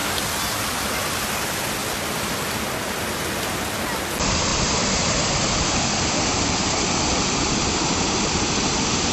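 Water spilling over a full, overflowing check dam, a steady rushing of falling water that grows a little louder about four seconds in.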